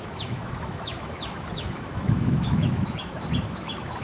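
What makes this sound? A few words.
bird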